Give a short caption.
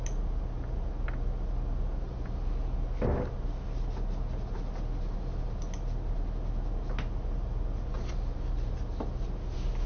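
Scattered light clicks of a computer mouse and keyboard over a steady low electrical hum.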